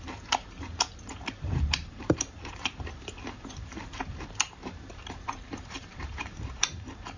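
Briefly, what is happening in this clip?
Close-miked wet eating sounds: marinated shellfish being chewed and sucked from the shell.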